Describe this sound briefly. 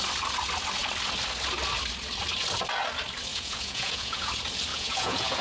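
Tap water running into a stainless steel sink and splashing over steel plates as they are rinsed by hand, with scattered clinks of steel dishware.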